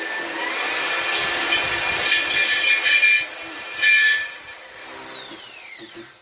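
Corded electric hand drill, with a blunt bit, spinning up and boring into a metal plate. Its motor whine rises, holds steady with two louder surges of cutting, then falls in pitch as the drill spins down after the trigger is let go, about five seconds in.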